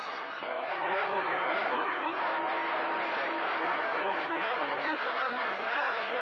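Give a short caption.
CB radio receiving skip on channel 28: weak, hard-to-follow voices of distant stations fading in and out under steady static hiss.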